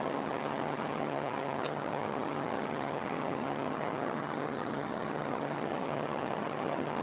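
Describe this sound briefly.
Waterfall and cascading stream water rushing steadily over rocks.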